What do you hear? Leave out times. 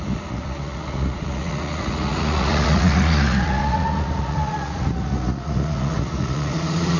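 Convoy of vintage military jeeps and army trucks driving past one after another, engines droning over tyre and road noise.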